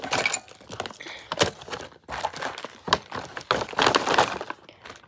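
Small items being put into a paper gift bag: rustling paper with irregular sharp clicks and knocks as hard objects bump against each other in the bag.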